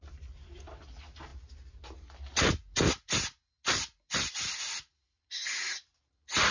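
Compressed air from a rubber-tipped blow gun, fired in about ten short hissing blasts, the later ones longer, clearing aluminium drill chips out of a freshly drilled bolt hole in a transmission case. Faint clicks and rustling come before the first blast.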